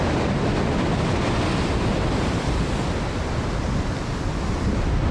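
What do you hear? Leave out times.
Ocean surf washing against the shore, with wind rumbling on the microphone.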